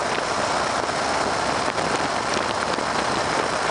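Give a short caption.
Steady loud rush of slipstream in an open-cockpit PT-13 Stearman biplane in flight, blended with the drone of its Lycoming R-680 radial engine.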